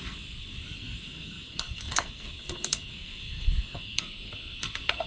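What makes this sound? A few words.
hand tools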